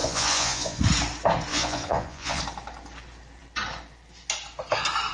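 Paratha frying in ghee in a pan: a faint sizzle, with a tissue rubbing and turning it and several light knocks against the pan. It grows quieter about two-thirds of the way through, leaving only a few soft clicks.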